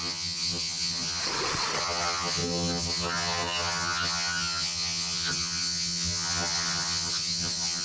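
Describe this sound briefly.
A steady high-pitched hiss, with scattered small clicks and knocks.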